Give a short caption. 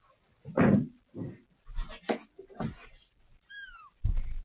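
Young kittens mewing.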